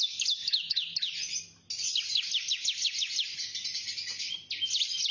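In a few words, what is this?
prinia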